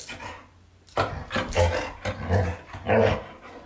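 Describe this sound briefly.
A dog barking and vocalizing in a run of short bursts.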